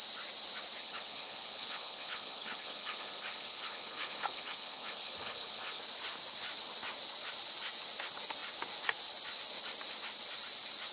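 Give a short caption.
Dense, steady high-pitched insect chorus in the summer heat, shrilling without a break. A few faint sharp ticks stand out.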